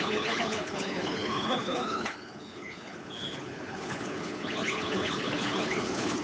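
Busy street traffic noise with a horn or siren-like tone rising in pitch for about a second and a half, starting about half a second in, and bursts of rapid rattling near the start and again later.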